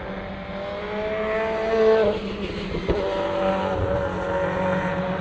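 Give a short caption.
A SEAT León WTCC touring car passes at racing speed.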